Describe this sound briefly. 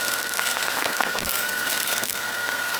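Plastic wrap crinkling in scattered small clicks and crackles.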